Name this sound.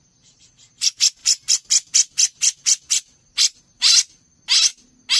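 bulbul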